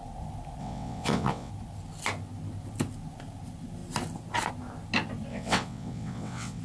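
A filled rubber balloon being squeezed and handled, giving a string of sharp taps and clicks, about eight of them, irregularly spaced over five seconds.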